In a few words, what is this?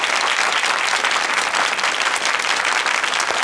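audience applause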